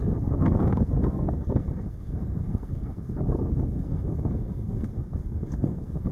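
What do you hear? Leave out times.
Wind buffeting the microphone over water lapping and splashing against a kayak's hull.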